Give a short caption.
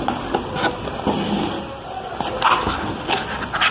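Pages of a hardcover book being leafed through and handled: irregular paper rustles and scrapes with small clicks.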